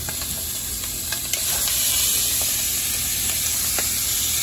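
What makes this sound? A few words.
frying food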